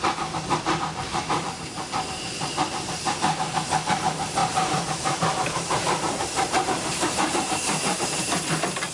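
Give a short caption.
Steam locomotive approaching and passing with a train, its rapid exhaust beats growing louder.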